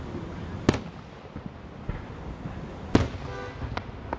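Aerial fireworks shells bursting: two sharp booms, about a second in and again just past three seconds, then a few quick crackling pops near the end.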